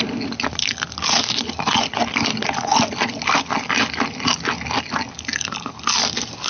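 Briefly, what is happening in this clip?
Close-miked crunching and chewing of McDonald's Chicken McNuggets, with many irregular crackles from the fried coating.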